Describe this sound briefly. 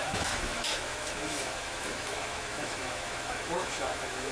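Electric potter's wheel running at slow speed with a steady low hum.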